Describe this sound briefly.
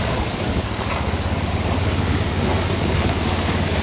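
Snowdog tracked snow machine's small gasoline engine running steadily as it tows a sled through snow, with wind buffeting the microphone.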